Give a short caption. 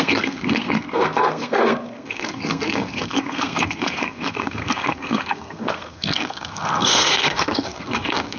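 Close-miked eating sounds: chewing and crunching on a lettuce wrap and fried rice, and a wooden spoon scraping fried rice across a metal griddle tray. The sounds come irregularly.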